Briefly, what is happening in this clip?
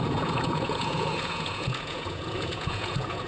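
Scuba regulator breathing underwater: a steady hiss.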